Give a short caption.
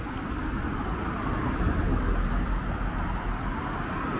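Street traffic on a city road.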